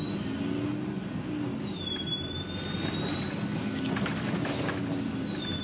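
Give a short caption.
Bustech CDi double-decker bus heard from inside, idling at a standstill with a steady high whine over a low engine hum.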